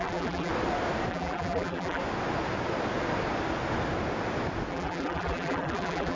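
Steady rush of water pumped over an artificial standing-wave surf ride, the thick sheet of water curling into a breaking barrel.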